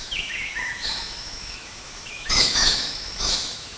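Birds calling: high whistled notes, one run stepping down in pitch, then two louder, harsher calls about a second apart.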